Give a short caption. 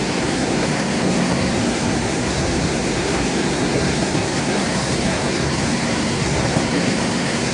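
Steady rush of water falling down Chōji Falls, a partly frozen waterfall, as an even hiss.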